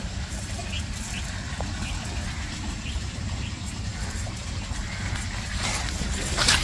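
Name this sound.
dog rustling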